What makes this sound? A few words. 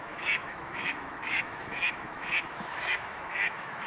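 duck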